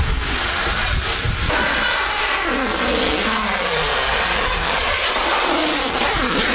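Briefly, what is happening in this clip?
Clear plastic stretch film being pulled off a roll and stretched over a car's bodywork.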